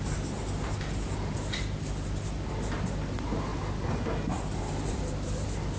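Marker pen writing on a whiteboard: faint scratching strokes with a few light taps.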